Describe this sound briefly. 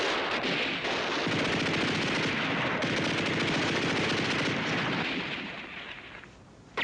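Machine-gun fire in long bursts with brief lulls between them.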